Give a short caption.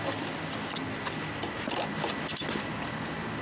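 Small metal clicks and taps, a handful scattered irregularly.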